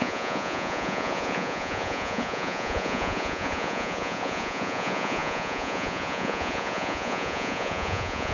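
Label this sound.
stream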